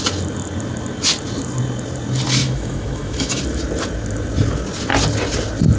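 Handling noise from a tubular Bluetooth speaker's casing being turned over in the hands: scattered soft taps and clicks, with a dull thump about five and a half seconds in.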